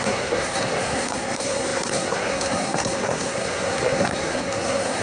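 Scattered light crackles and taps of black vinyl wrap film being handled and pressed by hand onto a car's grille trim, over a steady low hum.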